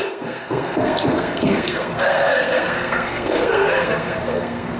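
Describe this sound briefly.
Water running and churning in a hydrotherapy whirlpool tub, with a steady low hum from its turbine, while a man laughs.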